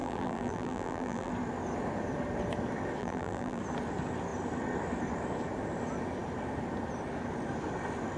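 Steady outdoor background noise with a faint low hum, and faint high chirps repeating about twice a second.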